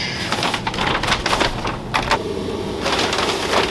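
Clicks and knocks of a door and footsteps as someone comes into a small room. About halfway through, a steady air-conditioning hum sets in.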